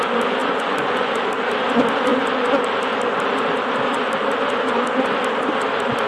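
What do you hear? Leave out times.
A colony of honey bees massed on an exposed hanging nest, buzzing together in a loud, steady, unbroken hum.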